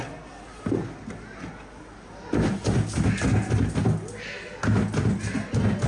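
A hollow plastic knock about a second in, as a plastic basin is set down. From about two and a half seconds on, a person's voice talks over the rest and is the loudest sound.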